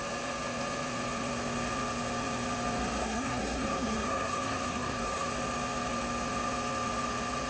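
King Canada 7x12 variable-speed mini metal lathe running with a steady whine, its tone settling just after the start, as a 15/32-inch drill bit in the tailstock is fed into a spinning white plastic chain roller.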